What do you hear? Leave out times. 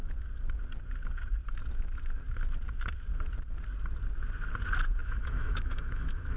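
Mountain bike riding down a bumpy dirt singletrack: wind buffeting the camera microphone.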